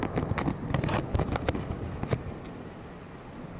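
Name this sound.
thunder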